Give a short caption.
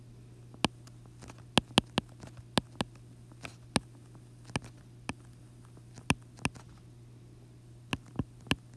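Stylus tip tapping and ticking on an iPad's glass screen during handwriting.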